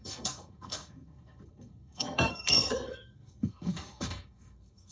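Metal clinking and knocking as a spoked metal flywheel with a pressed-in pinion gear is handled at a bench vise, with a brighter ringing clank between two and three seconds in.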